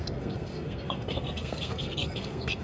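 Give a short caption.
A boxful of day-old Turken (naked neck) chicks peeping nonstop, many short high cheeps overlapping, over a steady low background noise with a few sharp clicks.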